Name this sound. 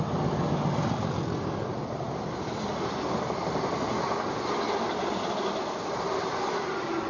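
diesel train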